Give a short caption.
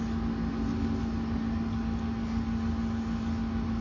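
Steady background hum: one constant low tone over a low rumble of noise, unchanging throughout.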